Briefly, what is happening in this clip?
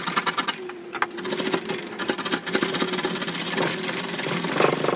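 Carbide hand scraper being pushed hard across the cast iron base of a milling vise: a rapid run of short, harsh rasping strokes.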